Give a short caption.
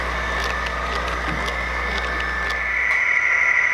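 Model diesel locomotive's sound decoder playing a diesel engine running, with steady high whines on top.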